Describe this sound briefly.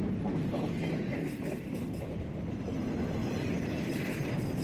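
Double-stack container train's well cars rolling past at speed.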